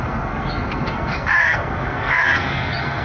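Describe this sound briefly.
A crow cawing.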